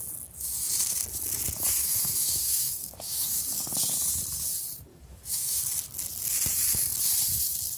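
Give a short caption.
Cosmetic compact cases handled close to a microphone.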